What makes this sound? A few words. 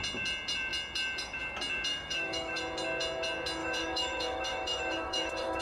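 train horn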